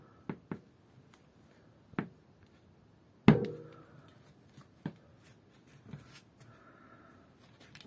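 Scattered sharp clicks and taps of close handling and movement, with one louder thump about three seconds in. No voices.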